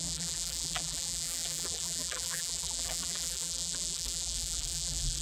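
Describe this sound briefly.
Steady high-pitched chorus of insects, with a few faint scattered ticks.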